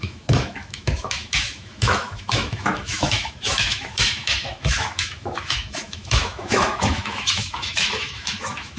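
A dog sniffing and huffing at a lemon slice in short, sharp, irregular bursts, about three a second. It cuts off suddenly near the end.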